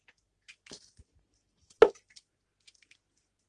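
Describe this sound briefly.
A knife blade shaving curls off a bar of dry white soap, heard as irregular crisp scrapes and crunches, with a few sharp loud cracks standing out.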